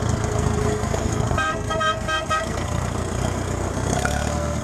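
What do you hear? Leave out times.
Ursus C-355 tractor's diesel engine running steadily through a stainless-steel Suprowski exhaust muffler on a vertical stack, while the tractor drives along.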